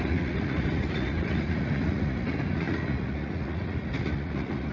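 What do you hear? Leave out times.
Freight train of covered hoppers and autorack cars rolling past on the rails.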